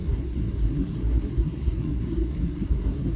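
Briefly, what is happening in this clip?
Inside the cabin of a Boeing 737-700 taxiing: a steady low rumble from its CFM56-7B engines at taxi power.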